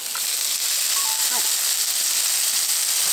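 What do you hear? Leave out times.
Fish sizzling in a hot frying pan.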